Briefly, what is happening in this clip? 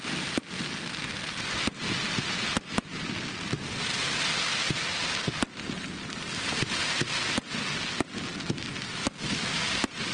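Starmine fireworks barrage: aerial shells launching and bursting in rapid succession.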